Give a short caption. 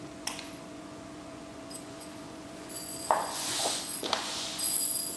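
High-voltage arc inside an incandescent light bulb, fed by a ZVS-driven homemade flyback transformer.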